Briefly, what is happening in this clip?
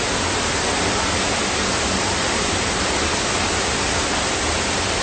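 Steady rush of flash-flood water pouring through a street, an even, unbroken noise.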